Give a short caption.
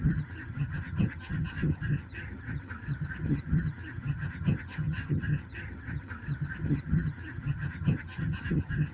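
A large flock of domestic ducks quacking, many calls overlapping into a continuous chorus, with frequent low thumps underneath.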